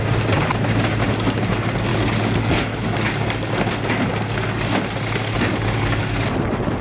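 Wet, spattering deck noise of water and tuna sliding down a fishing boat's steel chute into a holding bin, over a steady low engine hum. The sound changes suddenly near the end, turning duller.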